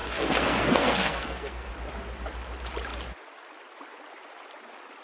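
River water splashing and rushing. It is loudest about a second in, fades, and cuts off abruptly a little over three seconds in.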